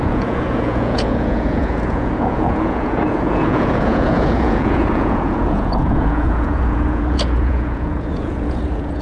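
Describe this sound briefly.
Road traffic.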